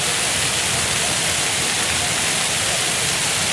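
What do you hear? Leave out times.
Public fountain jets splashing steadily into their basins: a dense, even rush of falling water with no breaks.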